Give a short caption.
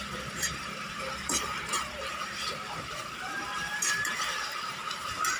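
Chicken pieces bubbling in teriyaki sauce that is reducing to a sticky glaze in a metal pan, stirred with a spatula that scrapes and clicks against the pan.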